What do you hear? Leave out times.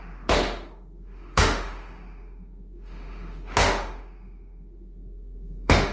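Hands thrusting down hard on a bare back lying on a massage table during a bone-setting session.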